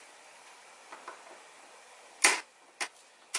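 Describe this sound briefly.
Sharp, irregular clicks of small pliers working at the edge of a circuit board in a metal chassis.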